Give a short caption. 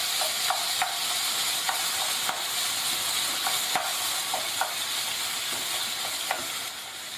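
Marinated chicken pieces frying in hot olive oil in a nonstick pan: a steady, loud sizzle, with scattered clicks and scrapes of a wooden spoon stirring.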